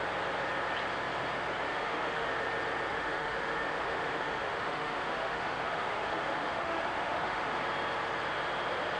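Steady, unchanging drone of a container ship's machinery in the steering gear room, with a constant hum tone running through it.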